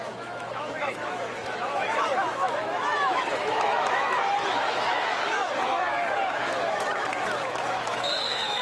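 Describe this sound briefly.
Spectators in the stands at a football game talking and calling out over one another in a steady crowd chatter.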